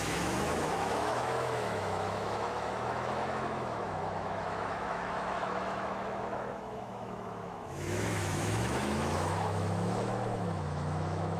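Ram 1500 pickup engine under acceleration, its note rising, holding and dropping as it drives by, then rising and falling again after a break about seven and a half seconds in.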